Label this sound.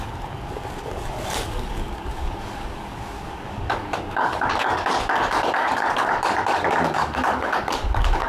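applause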